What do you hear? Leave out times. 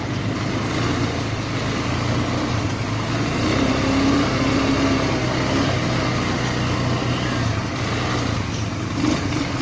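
ATV (quad bike) engines running steadily as the bikes are ridden along a dirt track, a continuous motor hum with rushing noise over it.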